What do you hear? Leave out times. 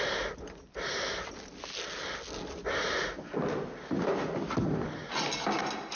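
Scuffing and shuffling in a gallows chamber.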